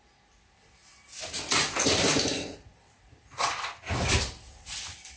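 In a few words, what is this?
bedding rustle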